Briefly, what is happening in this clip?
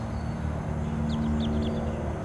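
An engine running steadily.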